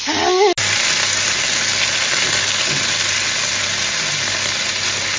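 Food frying in oil in a pan: a steady sizzle that begins abruptly just under a second in, with a faint low hum beneath it.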